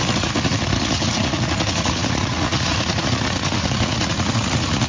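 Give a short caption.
Top Fuel dragster engines idling at the starting line with a steady, clattering rumble that neither rises nor drops. No launch is heard.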